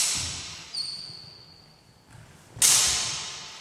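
Steel longsword blades clashing: a loud clash at the start and another just before three seconds, with a lighter contact about a second in that leaves the blade ringing with a high tone. Each clash echoes in a large hall.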